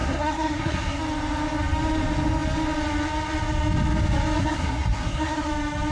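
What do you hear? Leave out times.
Ruko F11 Mini quadcopter's brushless motors and propellers whining steadily in a hover.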